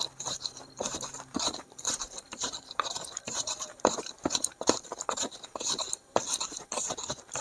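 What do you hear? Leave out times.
Garlic, turmeric and coriander being crushed and ground into a spice paste in a mortar.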